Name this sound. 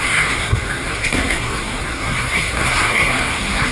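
kayak paddle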